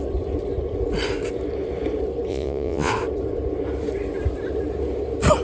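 A man's hard exhaled breaths as he does push-ups with a log tied on his back, three of them about two seconds apart; the last, near the end, is the loudest and voiced. A steady low rumble runs underneath.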